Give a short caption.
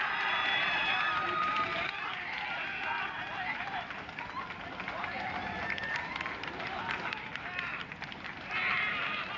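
Baseball players and spectators shouting and cheering at a game-winning run, many voices overlapping.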